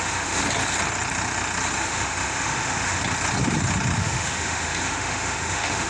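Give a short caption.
A small log-grapple excavator's engine runs steadily.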